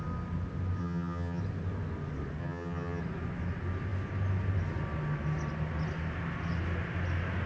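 Low, steady rumble of distant road traffic, with the tyre noise of approaching cars beginning to grow near the end.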